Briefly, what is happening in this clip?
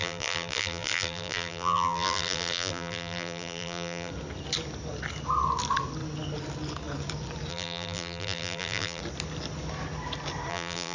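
Eating sounds from a meal of rice, dried fish and fish soup: chewing and small clicks.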